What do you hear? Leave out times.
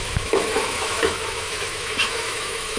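Beef and ground spices frying in oil in a metal pressure cooker pot, sizzling steadily while a metal spoon stirs through the meat, with a few clicks and scrapes of the spoon against the pot.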